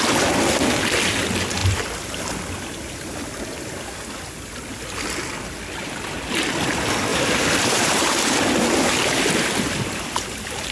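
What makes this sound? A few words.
sea waves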